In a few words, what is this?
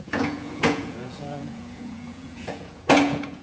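tyre changer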